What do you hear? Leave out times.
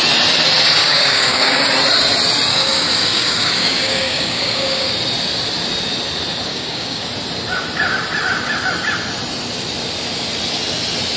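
WLtoys V959 quadcopter in flight: its four small electric motors and propellers make a continuous high whine that wavers in pitch as the throttle changes.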